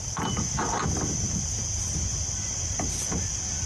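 A few light metallic clicks and scrapes of the axle nut being turned by hand onto the threaded rear axle stub at the new wheel hub, about half a second and a second in and again near three seconds. Steady cricket chirring runs underneath.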